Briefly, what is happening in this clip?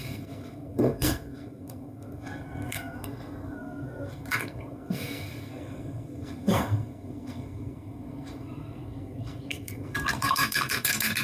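Eggs being beaten in a glass mug with chopsticks.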